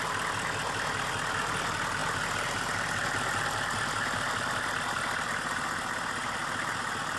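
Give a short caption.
1999 GMC Savana 3500 school bus engine idling steadily, heard from over the open engine bay.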